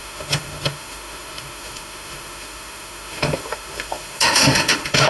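A few light clicks, then a burst of clattering and knocking near the end as tools and a phone circuit board are handled on a workbench.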